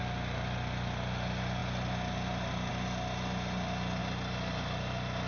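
BCS 853 two-wheel walking tractor engine running steadily, driving a Berta rotary plow that cuts a furrow through the soil.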